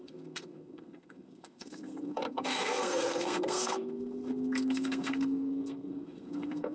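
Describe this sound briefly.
Cordless drill/driver running in repeated spells as it backs out the screws and bolts holding the wiper cowl panel, its motor whine rising and falling in pitch.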